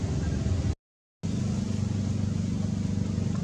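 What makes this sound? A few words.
hum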